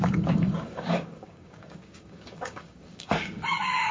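A rooster crowing briefly near the end, the loudest sound, with chickens clucking; before it, a few sharp knocks of a wooden stick stirring a large pot of boiling feed.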